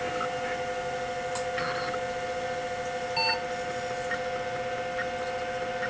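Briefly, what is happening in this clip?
Tandon TM-362 MFM hard drive powering up.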